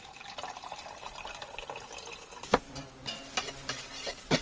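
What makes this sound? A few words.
pouring liquid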